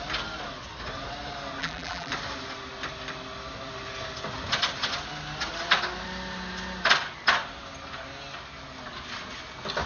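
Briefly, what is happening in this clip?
Volvo side-loader recycling truck's diesel engine pulling away and passing.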